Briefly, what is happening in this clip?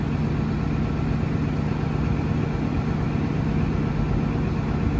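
Diesel engine of an XPT power car idling steadily with a low, even hum.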